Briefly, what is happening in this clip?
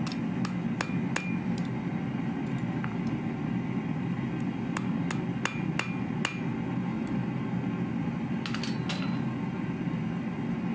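Hand hammer striking a small steel bar on a steel anvil in irregular clusters of blows, each with a short metallic ring. A steady low roar runs underneath.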